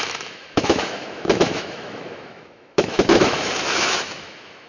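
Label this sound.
fireworks cake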